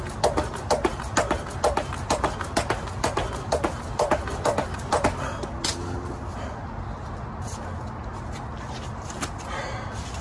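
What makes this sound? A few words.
jump rope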